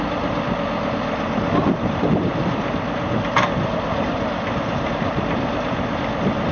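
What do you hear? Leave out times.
Volvo truck's diesel engine running steadily while its truck-mounted crane lifts concrete slabs, with a few sharp clinks.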